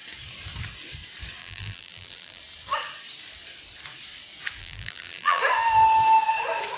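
An animal calling: a short call about two and a half seconds in, then a drawn-out pitched call lasting just over a second near the end. Underneath are a steady high hiss and soft low thumps.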